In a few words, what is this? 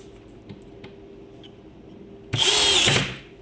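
power drill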